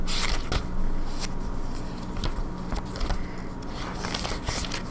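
Thin paper pages of a Hobonichi planner being flipped through by hand: a string of short, soft rustles and flicks as the pages turn.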